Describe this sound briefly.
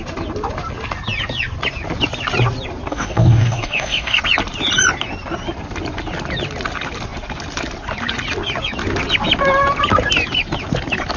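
A flock of hens clucking and giving short calls while feeding, with frequent light pecking taps.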